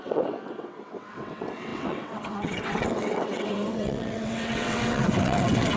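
Volkswagen Polo GTI R5 rally car's engine running hard on a stage, coming closer and getting louder over the last few seconds.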